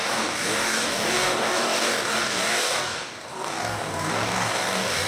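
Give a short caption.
Monster truck engine revving hard, its pitch rising and falling over and over as the throttle is worked.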